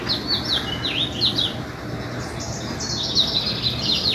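Small songbirds chirping: quick, high chirps in two flurries, one in the first couple of seconds and another from about three seconds in.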